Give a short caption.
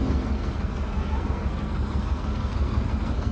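Engines of police armoured trucks and SUVs running as a convoy moves slowly past, a steady low rumble.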